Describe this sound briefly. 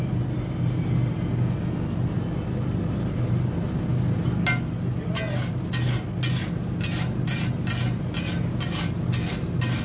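Flat steel spatula striking and scraping on a large iron tawa as pav bhaji is mashed and spread, over a steady low hum. A few scattered strokes come early.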